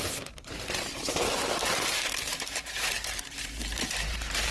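Parchment paper crinkling as it is crumpled and pressed by hand into an air fryer basket: a continuous papery rustle full of small crackles, with a short lull about half a second in.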